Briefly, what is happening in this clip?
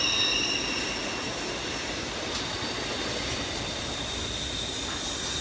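Double-stack intermodal well cars rolling through a sharp curve, their wheels squealing against the rails in one steady high tone over a continuous low rumble of wheels on track.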